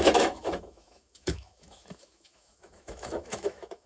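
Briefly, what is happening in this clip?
Handling noises inside a camper: sharp clicks and knocks of a cupboard door and its latch, with bursts of clatter and rustling as items are moved, in a few separate spells.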